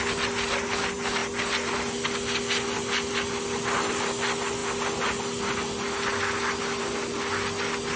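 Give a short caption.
Pet blow dryer running steadily with a constant motor whine and rushing air as it dries a wet puppy's coat.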